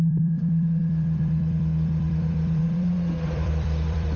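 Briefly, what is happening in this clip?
Front-loader garbage truck's engine and lift hydraulics running steadily as the arms lower an emptied compactor bin.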